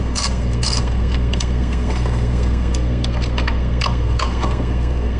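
Ratchet and 10 mm socket clicking in short irregular runs as the throttle-body bolts are worked loose, over a steady low hum.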